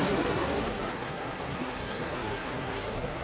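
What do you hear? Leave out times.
Ocean surf.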